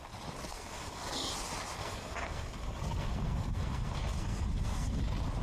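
Footsteps in boots crunching on snow at a walking pace. From about halfway through, wind rumbles on the microphone and grows louder.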